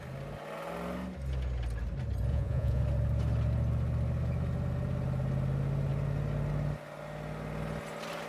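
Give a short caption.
A 1978 Ford F350's 351 Cleveland V8 heard from inside the cab, pulling the truck along and climbing in pitch as it accelerates. The note drops sharply several times as the driver shifts the manual four-speed gearbox.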